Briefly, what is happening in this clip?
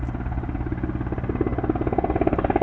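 Helicopter flying overhead.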